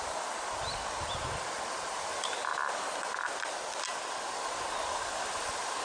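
Camcorder handling and zoom noise: a cluster of short clicks and brief buzzes from about two and a half to four seconds in, the last click the loudest. Under it runs a steady outdoor hiss with faint, high bird chirps.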